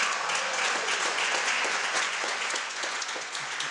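Audience applauding, a dense run of many hands clapping that eases off slightly towards the end.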